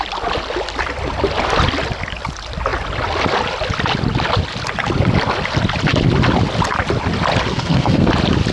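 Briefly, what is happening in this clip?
Kayak paddle strokes in calm river water.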